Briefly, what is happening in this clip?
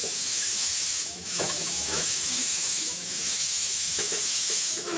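Small narrow-gauge steam locomotive running slowly.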